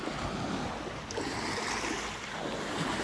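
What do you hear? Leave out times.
Lake water splashing and lapping around an inflatable kayak, with wind buffeting the microphone.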